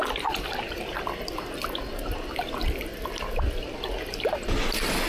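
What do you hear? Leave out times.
Kayak paddle strokes: the blades dipping and pulling through the water, with drips and small splashes and the occasional gurgle.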